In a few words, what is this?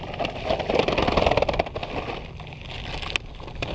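plastic bag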